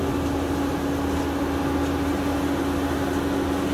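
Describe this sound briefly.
John Deere 1450 CWS combine harvester running under load while harvesting maize with a six-row Olimac Drago corn header: a steady machine drone with a strong held hum over a low rumble.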